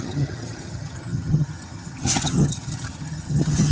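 Wind buffeting the microphone: an uneven low rumble, with a brief louder rush a little past halfway.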